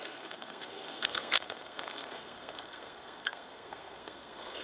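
Footsteps and rustling on grass, with scattered light ticks and two sharp clicks about one and a half seconds in.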